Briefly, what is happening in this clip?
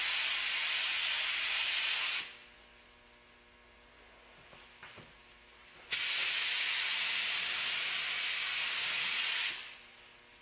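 Gravity-feed spray gun hissing steadily as it sprays 2K sealer.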